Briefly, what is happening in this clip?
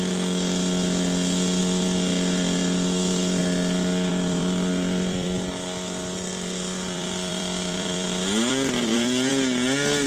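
Rossi .53 two-stroke glow engine on an RC model plane running on the ground.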